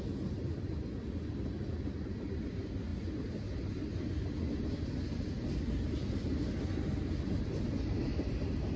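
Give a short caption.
A freight train of tank cars and covered hoppers rolling past with a steady rumble of steel wheels on rail.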